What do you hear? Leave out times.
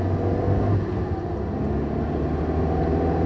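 Car engine and road noise heard from inside the cabin.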